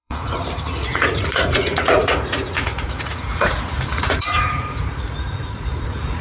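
A run of metal clinks and knocks from a spanner working on a stopped old Ruston diesel engine. It ends in one loud metallic clang with a brief ring about four seconds in.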